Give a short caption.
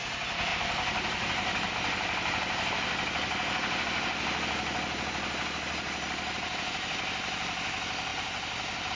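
Large vertical sawmill band saw running steadily while its blade rips a teak beam lengthwise, a dense continuous sawing noise.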